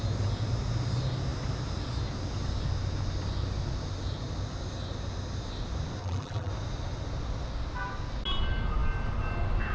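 Metra diesel commuter train pulling away, a steady low rumble of engine and wheels. About eight seconds in, a louder horn-like sound with several steady pitches joins in as a second train approaches.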